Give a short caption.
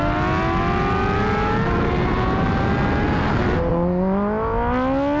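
Kawasaki Ninja H2's supercharged inline-four accelerating hard through the gears.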